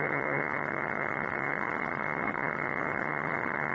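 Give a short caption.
Weak single-sideband voice of a ham operator on the 160-metre band, received on an SDRplay RSPduo and nearly buried in steady hiss and static.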